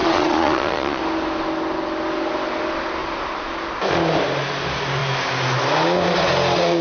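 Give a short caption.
Cars accelerating past on a city street, their engines revving with pitch climbing, dropping at a gear change and climbing again.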